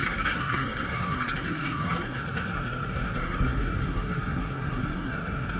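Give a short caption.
Pavement milling machine running as it cuts the road surface: a steady engine drone with a higher whine, slowly growing louder as it comes closer.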